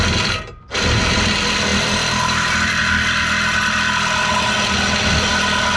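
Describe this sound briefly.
Cordless reciprocating saw cutting through a 4-inch metal exhaust pipe to shorten it. A short first burst, a brief pause.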